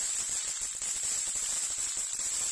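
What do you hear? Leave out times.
Ground firework fountain spraying sparks with a steady loud hiss, scattered with small crackles.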